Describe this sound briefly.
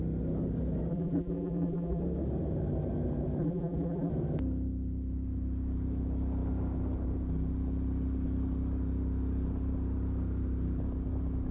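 Onboard engine of a side-by-side UTV driving on a gravel road, its note shifting a little.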